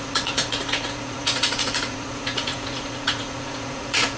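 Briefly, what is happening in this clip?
Typing on a computer keyboard.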